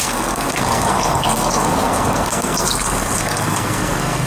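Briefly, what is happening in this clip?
A piece of fish deep-frying in a wok of hot oil: a steady sizzle full of small crackles and pops.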